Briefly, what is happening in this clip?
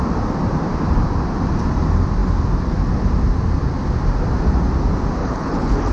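Steady road noise from a car driving along a highway: a deep, even rumble of tyres, wind and traffic with no distinct events.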